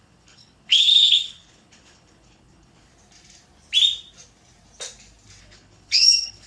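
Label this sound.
canary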